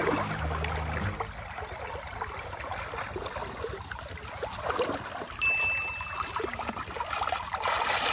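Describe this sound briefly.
River water splashing and trickling as a man washes his hair sitting in the shallows.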